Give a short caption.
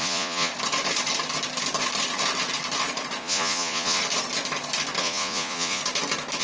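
Commercial popcorn machine popping a batch of corn in its kettle: a dense, rapid crackle of pops over the steady hum of the machine's motor.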